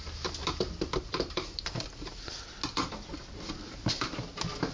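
Screwdriver prying and scraping at the plastic housing of a Speedrite 980 electric fence charger. The tool and the case's clips give a dozen or so irregular sharp clicks and taps.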